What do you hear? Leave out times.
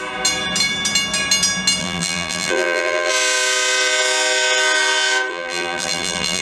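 EMD GP38-2 diesel locomotive blowing its air horn for a grade crossing in the long, long, short, long pattern, a multi-note chord.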